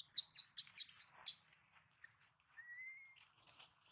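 Infant long-tailed macaque giving a quick run of short, high-pitched squeaking calls, then a single short rising whistle-like call about three seconds in.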